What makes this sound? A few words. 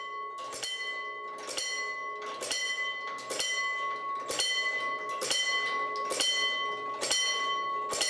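warning bell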